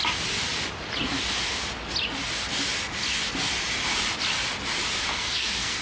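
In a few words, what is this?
rubbing wood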